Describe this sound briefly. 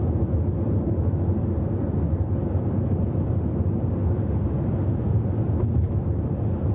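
Steady low drone of tyre and engine noise heard inside a car cabin cruising at highway speed.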